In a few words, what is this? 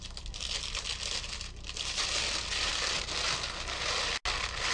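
shrink wrap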